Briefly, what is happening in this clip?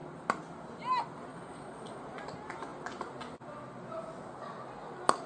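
Cricket bat striking the ball.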